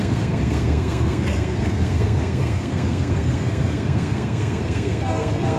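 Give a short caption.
Loaded ballast hopper cars of a freight train rolling past close by: a steady noise of steel wheels running on the rails.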